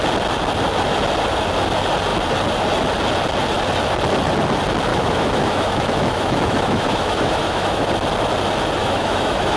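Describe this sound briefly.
Motorcycle cruising at a steady speed: a steady engine drone under heavy wind rush on the bike-mounted microphone.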